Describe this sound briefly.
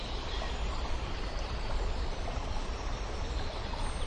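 Small birds chirping and twittering in short high phrases that come in clusters, over a steady hiss.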